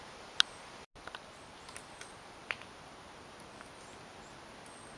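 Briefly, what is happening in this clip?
Steady outdoor background hiss, broken by a few short, sharp chirp-like clicks.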